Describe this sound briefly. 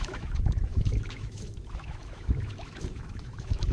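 Water rushing and splashing along the hull of a Kamanu one-person outrigger canoe as it is paddled.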